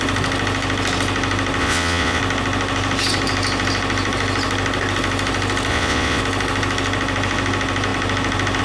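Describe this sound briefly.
A film projector running: a steady mechanical whir and clatter with a constant hum.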